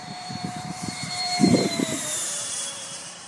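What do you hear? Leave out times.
Electric ducted-fan model jet (a FlyFly Mirage 2000) flying past overhead.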